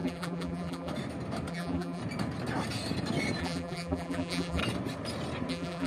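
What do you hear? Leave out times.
Hyundai 305LC crawler excavator's diesel engine running steadily under load as it tracks onto a lowboy trailer, with its steel tracks clanking.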